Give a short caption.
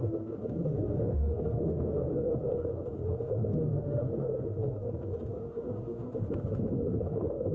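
Underwater ambience heard through the camera underwater: a steady muffled rumble with air bubbling, and a few light clicks.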